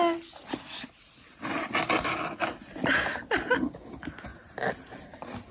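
Domestic cat meowing once at the start, a short call that rises then falls, followed by scattered rustling and scratching of a cardboard box as the cat digs into it after catnip.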